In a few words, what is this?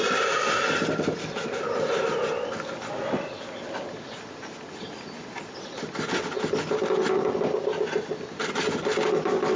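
paintbrush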